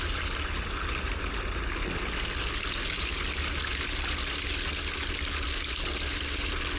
Railway line, Staten Island
footsteps, power line crackle, water